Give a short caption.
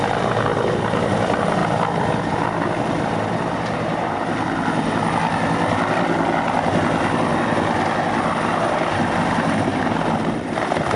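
Helicopter hovering low over the water, its rotor and turbine noise loud and steady, with a thin high whine above it.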